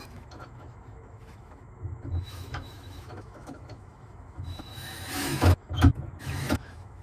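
Cordless drill driving screws into a wooden cabinet frame in three short bursts about five seconds in, with a few light knocks before.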